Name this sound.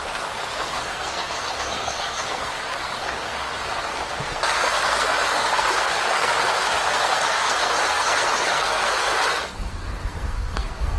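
river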